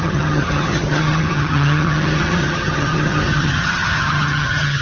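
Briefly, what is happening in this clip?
A BMW E30's engine revving up and down again and again through drift slides, heard from inside the cabin.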